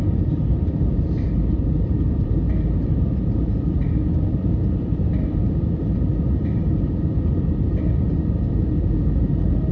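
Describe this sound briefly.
Steady low roar inside the cabin of an Airbus A320neo climbing out after takeoff, from its CFM LEAP-1A engines and the airflow over the airframe.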